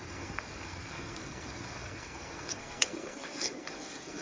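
Steady outdoor background rush, then, about three seconds in, a wide cleaver-style kitchen knife being sharpened on a whetstone: a sharp scrape of steel on stone followed by two more scraping strokes.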